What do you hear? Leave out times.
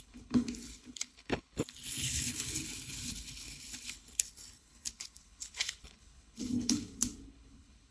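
Adhesive tape being peeled off the edges of a sheet of painting paper.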